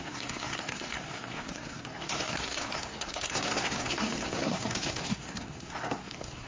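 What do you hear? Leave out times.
Live crayfish crawling over one another in a plastic cooler: scattered small sharp clicks and rustles of shells and legs against the plastic, with quiet gaps between them.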